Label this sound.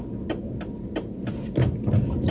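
turn signal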